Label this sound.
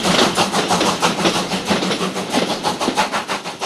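steam train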